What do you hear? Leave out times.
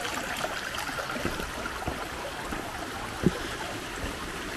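A small mountain creek running steadily over rocks, with scattered footfalls on dry leaves.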